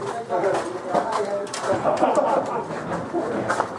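Indistinct talking from more than one voice, with a few short sharp clicks.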